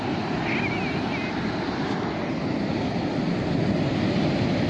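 Ocean surf washing and breaking on a beach, a steady rushing noise, with wind buffeting the phone's microphone.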